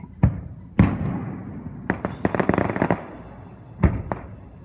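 Fireworks display: aerial shells bursting in a series of about six sharp booms, each trailing off in a rolling echo, with a rapid crackling run in the middle. The loudest booms come a little after the start and near the end.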